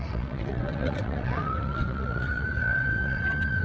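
Police vehicle siren winding up: a single wailing tone that rises about one and a half seconds in, holds high, then starts to fall near the end, over a steady low rumble.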